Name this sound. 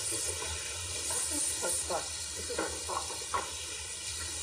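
sink faucet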